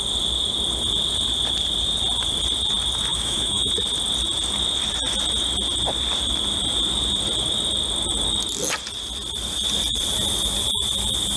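Crickets trilling in one steady, unbroken high-pitched chorus, with a low rumble underneath.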